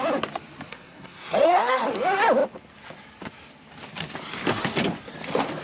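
Waterproof zipper on a BougeRV soft-sided cooler bag being pulled shut around the lid, a rasp whose pitch rises and falls as the pull speeds and slows, once around the start and again more loudly about a second in. Short knocks and rustles follow as the bag is handled. The zipper is being closed to reseal the lid after a drop opened it enough to leak.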